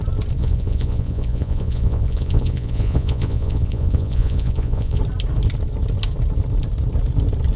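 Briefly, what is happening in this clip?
Fire crackling: scattered sharp pops and snaps over a steady low rumble.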